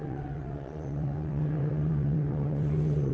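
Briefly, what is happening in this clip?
Steady low hum of an engine running at an even pitch.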